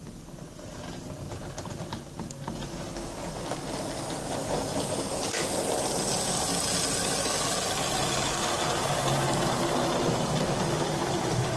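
Hornby OO gauge Class 121 DMU model running on the track: a small electric motor whirring and wheels on rails with light clicks, growing louder as the model comes close. One sharp click about halfway through is the loudest sound.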